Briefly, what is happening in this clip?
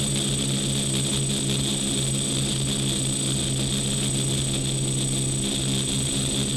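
Loud, steady buzz of a DJI F450 quadcopter's four brushless motors and propellers in flight, picked up by a camera fixed to the drone's frame. The pitch shifts a little now and then as the motor speeds change.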